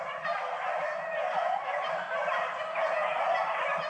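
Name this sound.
beagle pack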